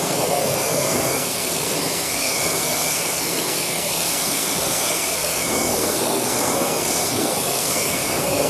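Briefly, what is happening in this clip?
Pressure washer running, its water jet spraying onto a vehicle's wheel and body panels to rinse off dirt. A steady whine sits under the loud hiss of the spray.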